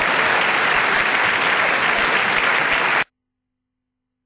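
Large audience applauding, a dense steady clapping that cuts off abruptly about three seconds in.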